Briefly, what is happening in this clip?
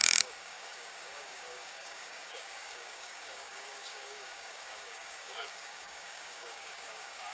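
Steady outdoor background hiss on a body camera's microphone, with faint distant voices.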